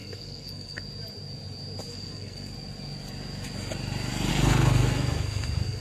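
A motor vehicle passing close by: its engine grows louder to a peak about four and a half seconds in, then fades. A steady high insect drone runs underneath.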